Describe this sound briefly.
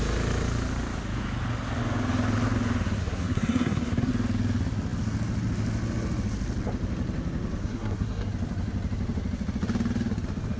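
Suzuki KingQuad 700 ATV's single-cylinder engine running under way.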